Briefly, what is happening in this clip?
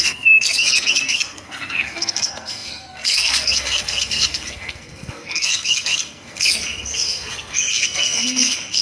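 A 17-day-old lovebird chick giving its begging calls: short high chirps repeated in quick bursts, with brief pauses in between.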